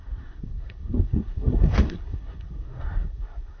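Footsteps in grass and wind rumbling on a head-mounted camera's microphone, rising to one loud rush about two seconds in: a pilot's spin and throw hand-launching a small discus-launch RC glider.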